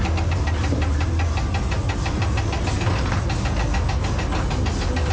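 Ghost train ride car rattling along its track with a fast, even clatter of about eight clicks a second, over a steady low rumble.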